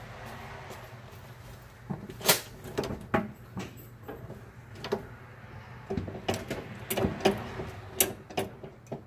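Brake pedal of a 1971 VW bus being pumped to test for pressure at a master cylinder that is leaking brake fluid: irregular clunks and knocks from the pedal and brake linkage for several seconds, starting about one and a half seconds in. A steady low hum runs underneath.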